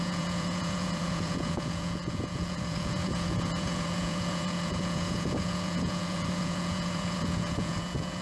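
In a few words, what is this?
diesel engine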